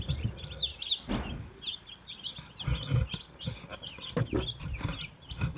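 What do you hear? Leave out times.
A brooder full of day-old broiler chicks peeping continuously, a dense chorus of short high chirps.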